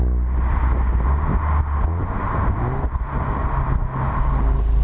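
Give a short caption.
2014 VW Golf 7 GTI's 2.0-litre turbocharged four-cylinder heard at the tailpipe on the move.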